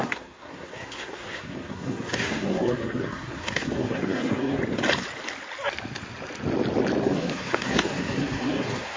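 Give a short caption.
Wind gusting on the microphone over small waves splashing at the shoreline around a fishing kayak being launched, with several sharp knocks.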